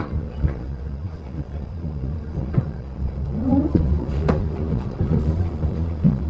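Cattle trailer loaded with dairy cows: a steady low rumble with scattered sharp knocks and clanks, and a short low sound about three and a half seconds in that rises and then falls in pitch.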